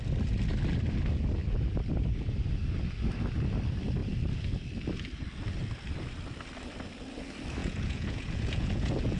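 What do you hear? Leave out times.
Wind buffeting the microphone of a mountain biker's point-of-view camera on a fast descent, with tyres rolling over a dirt trail and repeated knocks and rattles from the bike over bumps.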